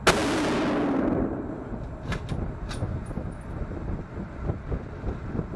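A single loud rifle shot from a .270 Remington Gamemaster 760 pump-action rifle, its report ringing through the indoor range for about a second. A few light, sharp metallic clicks follow about two to three seconds in.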